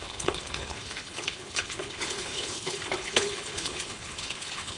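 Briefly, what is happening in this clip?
Eggs frying in a pan.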